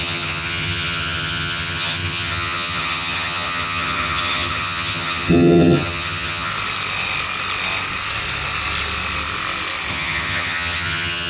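Electric toothbrush running steadily, its spinning head scrubbing the corroded battery terminal area of a minidisc player. A brief low hum-like sound comes about five and a half seconds in.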